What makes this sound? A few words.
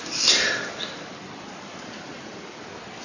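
food handling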